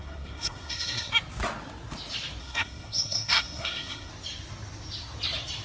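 Zebra finches chirping and singing, a quick string of short chirps and repeated calls over a low steady hum.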